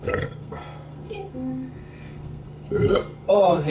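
A man's loud burp near the end, preceded by a few small mouth and breath sounds.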